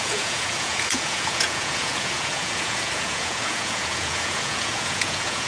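Steady hiss of outdoor background noise, with one sharp click about a second in and a couple of fainter ticks later.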